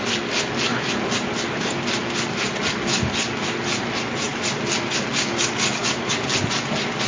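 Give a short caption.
Raw potato being grated by hand on a metal grater.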